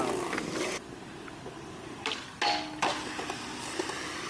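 Skateboard wheels rolling on concrete, then three sharp clacks about two to three seconds in: the board popping, hitting the handrail and landing. The middle hit rings briefly.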